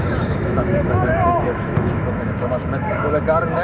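Men's voices calling out over a steady low rumble of open-air background noise at a football ground.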